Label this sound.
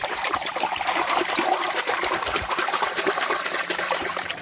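water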